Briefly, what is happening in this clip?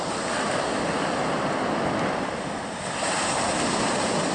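Sea waves washing against a stone shoreline, with wind.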